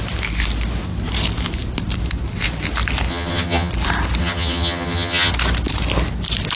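Plastic shrink wrap being torn and peeled off a cylindrical toy container by hand, a run of crinkling crackles and short tearing sounds, loudest near the end.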